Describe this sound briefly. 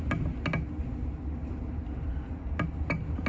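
City bus driving, heard from inside at the front: a steady low engine and road rumble, with frequent irregular sharp knocks and rattles as the bus goes over the uneven road surface.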